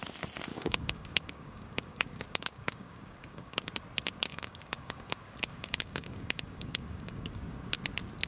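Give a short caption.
Wood campfire crackling with many sharp pops under a pot of stew. It turns into a steadier, louder hiss with fewer pops.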